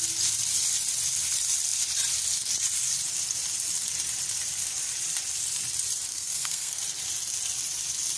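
Small chicken pieces with onion and garlic sizzling in butter in a steel frying pan, a steady hiss as the chicken fries until it changes colour.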